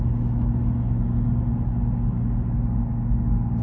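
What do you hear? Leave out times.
Steady low hum inside the cabin of a parked car with its engine running.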